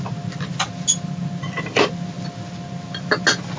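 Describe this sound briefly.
Irregular sharp clicks and clinks of small metal parts, some fifteen to twenty of them, as the pieces of a hand plane are handled and set down.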